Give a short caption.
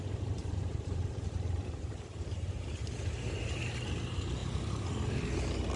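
Motorcycle riding along a wet road: a steady engine drone mixed with rushing wind and tyre noise.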